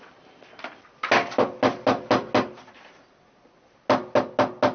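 Knocking on a wooden front door: a run of six quick knocks at about four a second, a pause of about a second and a half, then another quick run of five.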